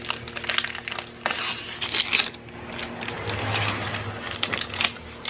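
Crumpled strips of an LCD TV's broken polarizer film being handled and peeled off the panel by hand: irregular plastic crinkling and crackling.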